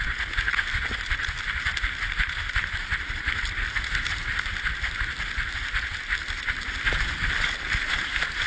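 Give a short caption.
Sled dog running over creek ice and overflow, its paws slapping and splashing through shallow water, heard from a camera strapped to the dog's harness: a steady hiss with many quick taps and clicks.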